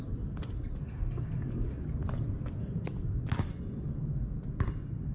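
Basketball bouncing on a concrete court: a handful of sharp, separate bounces, the loudest about three and a half seconds in and another near five seconds.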